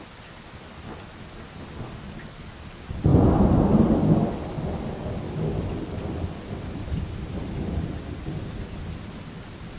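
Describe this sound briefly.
Thunder during a rainstorm: a low rumble builds.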